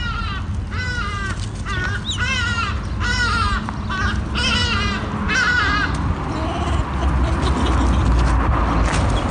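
An animal calls about seven times in a row, a wavering, cawing cry under a second apart, then stops. After that there is rustling and a single sharp click near the end.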